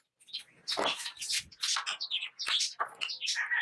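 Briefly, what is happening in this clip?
Steel parts being handled on a bench vise: a mild-steel disc picked up and fitted onto a steel shaft clamped in the vise. Irregular sharp metal clicks and knocks.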